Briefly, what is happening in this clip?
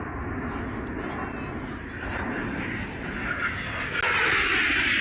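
Jet engines of a formation of Aermacchi MB-339 jet trainers flying past overhead.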